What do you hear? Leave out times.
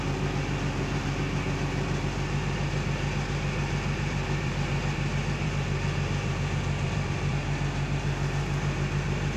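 Steady mechanical hum of a running motor, like a room fan or air conditioner.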